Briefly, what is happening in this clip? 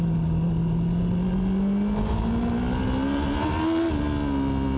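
Racing superbike engine at full race pace, heard from a camera on the bike's fairing: the engine note climbs and falls again and again.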